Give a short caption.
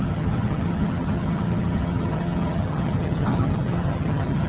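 Steady low hum of powered industrial machinery, with a faint thin tone above it.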